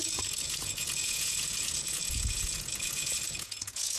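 Whole roasted coffee beans poured into the metal cup of a coffee grinder: a dense, continuous clatter of beans landing, which stops shortly before the end. There is one low thud about halfway through.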